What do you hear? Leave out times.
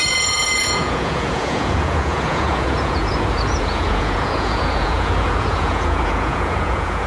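Level-crossing warning bell ringing steadily.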